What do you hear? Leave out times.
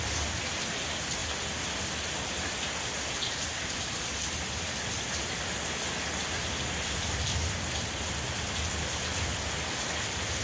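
Steady rain falling.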